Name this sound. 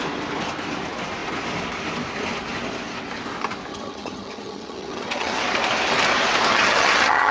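model train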